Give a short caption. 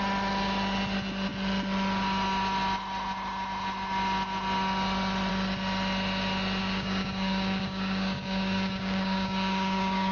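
A loud, steady motor drone with a strong low hum and many overtones, shifting slightly a few times.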